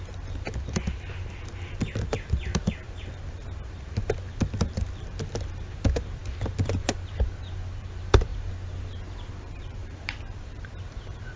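Computer keyboard keys clicking as a terminal command is typed: irregular taps with one louder click about eight seconds in, over a steady low hum.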